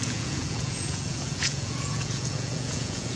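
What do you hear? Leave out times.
A steady, low engine drone, like a motor vehicle running.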